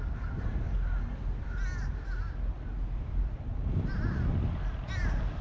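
Birds giving short calls again and again at uneven intervals, over a steady low rumble.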